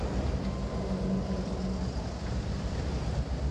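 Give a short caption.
Motor yacht's engines running steadily at slow no-wake speed, with water noise around the hull.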